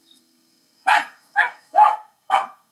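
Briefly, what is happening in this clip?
Pug barking.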